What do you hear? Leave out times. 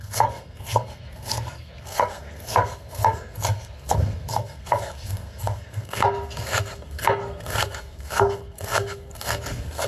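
Kitchen knife chopping an onion on a wooden cutting board.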